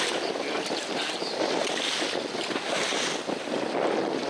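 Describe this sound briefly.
Wind buffeting the microphone over choppy seawater splashing, with a few faint short slaps of water.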